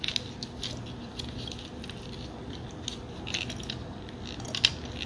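A few faint clicks and light handling noise from a plastic Transformers action figure being worked at a double joint to flip a section over, over a low steady hum.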